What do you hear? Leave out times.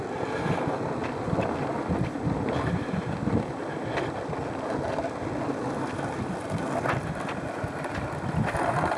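Steady scraping hiss of travel over smooth lake ice, with wind on the microphone.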